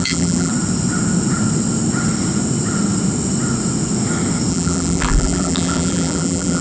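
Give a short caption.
Scattered clinks and knocks of a metal frying pan and a food can being handled beside a lit propane camp stove.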